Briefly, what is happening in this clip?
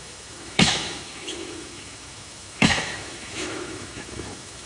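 Axe chopping into a standing tree trunk.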